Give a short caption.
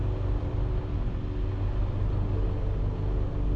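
Semi truck on the road: steady engine drone and low road rumble.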